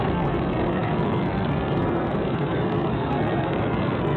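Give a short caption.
Steady cabin noise of a jet airliner in flight, engine and rushing air heard through the fuselage from a window seat.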